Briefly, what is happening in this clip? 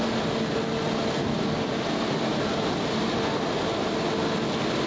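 Heavy forging machinery working a hot steel ring: a loud, steady mechanical noise with a faint hum running through it, without distinct blows.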